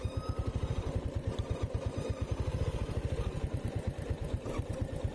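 Small motorcycle engine running at low revs, with a steady, rapid low pulsing.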